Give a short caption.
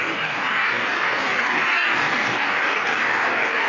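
A children's choir's final chord dies away in a marble rotunda.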